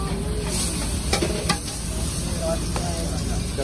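Flatbread sizzling on a large flat street-food griddle (tawa), a steady frying hiss, with two sharp clicks of utensils at around one and a half seconds in.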